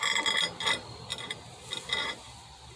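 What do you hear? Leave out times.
Several short bursts of hard scraping and clinking on the microwave's glass turntable and the fused aluminium-oxide mass, with quiet gaps between.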